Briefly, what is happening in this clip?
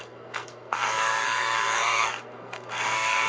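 London Drugs Premiere LD830 battery beard trimmer running with a steady electric buzz.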